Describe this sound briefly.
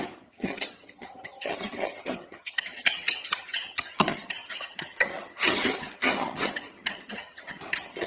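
Two people eating noodles noisily: loud slurps and chewing in quick, irregular bursts, one after another with no pause.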